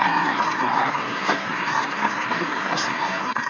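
Steady rushing background noise picked up by a laptop microphone as a screen recording begins, with two faint clicks about half a second and one and a half seconds in.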